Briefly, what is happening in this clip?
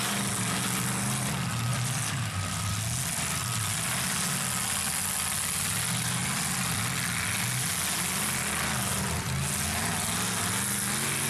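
Several demolition derby car engines running and revving up and down at once, their pitches rising and falling independently.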